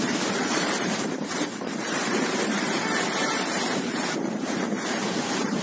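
Strong storm wind buffeting the microphone over rough sea surging and breaking against the seawall: a loud, steady rush of noise.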